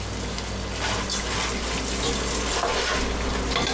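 Wooden spatula stirring freshly added basmati rice into chicken gravy in a pot: several short scraping, rustling strokes from about a second in, over a steady hiss.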